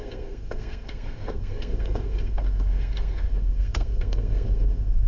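Light, irregular metallic ticks and clicks from a Hypromac 1550 lathe's cross slide as its handwheel is rocked back and forth, taking up the remaining backlash in the cross-slide screw and nut. A faint low hum runs underneath.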